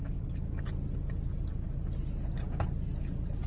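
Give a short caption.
Chewing and small mouth sounds from eating a cheese-filled pizza puff, over a steady low hum in a car cabin.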